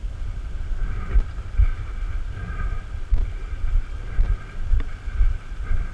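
Motocross bike engine idling, with wind buffeting the helmet camera's microphone in gusts.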